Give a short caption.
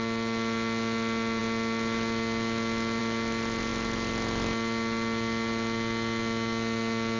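Steady electrical hum with a buzzy row of overtones over constant hiss, unchanging in pitch or level.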